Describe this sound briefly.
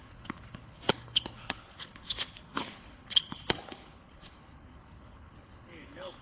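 Tennis balls struck by rackets and bouncing on the court during rallies.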